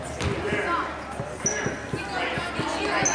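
Basketball bouncing on a hardwood gym floor in an echoing gym, with spectators' voices throughout. Short high shoe squeaks come about one and a half seconds in and again near the end.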